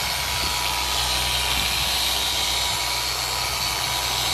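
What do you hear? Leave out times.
Corded electric car polisher with a foam finishing pad running steadily at low speed, working a glaze into a car's painted door panel.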